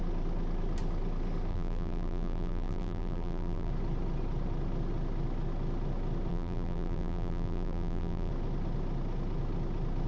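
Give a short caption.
MAN NL 283 Lion's City city bus's six-cylinder diesel idling while the bus stands still.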